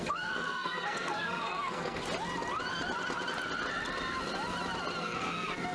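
Several riders screaming in long, overlapping rising-and-falling cries over the steady rumble of a steel roller coaster train running through its track.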